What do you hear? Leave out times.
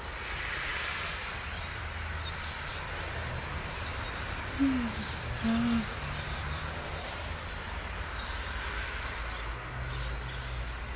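Outdoor dusk ambience: insects and birds chirping high and continually over a steady low hum.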